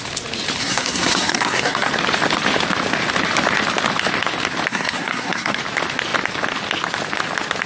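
Crowd applauding: dense clapping that swells about half a second in and keeps on steadily.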